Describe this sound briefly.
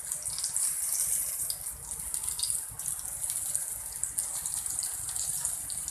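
Semolina- and rice-flour-coated surmai (kingfish) pieces sizzling in shallow oil on a black tawa, a steady high hiss with scattered small crackles.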